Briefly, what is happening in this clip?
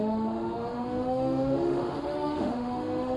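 Ferrari 458 Italia's 4.5-litre naturally aspirated V8 accelerating hard.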